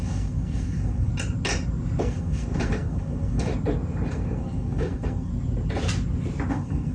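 Scattered light clicks and knocks of a projector being worked loose from its ceiling mount by hand, over a steady low hum.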